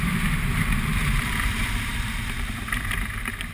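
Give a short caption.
Airflow rushing over the microphone of a camera on a hang glider in flight, a steady rush of wind noise that swells and eases.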